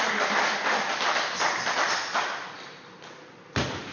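Spectators applauding a point in table tennis, the clapping dying away over the first two and a half seconds or so. Near the end, a single sharp knock of a table tennis ball as a new rally starts.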